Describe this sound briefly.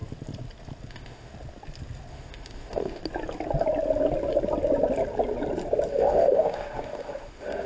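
Water sloshing and gurgling around a camera held in the sea by a swimming snorkeller.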